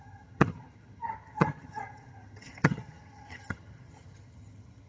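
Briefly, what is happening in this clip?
Basketball bouncing on a packed dirt driveway.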